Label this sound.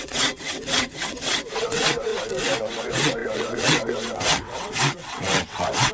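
hand saw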